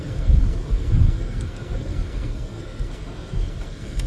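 Low rumble of a car driving, heard from inside the cabin, swelling twice in the first second and a half.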